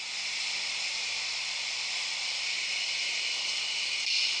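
A steady high hiss fades in. About four seconds in, two sudden loud bursts of the same hiss break in, about half a second apart.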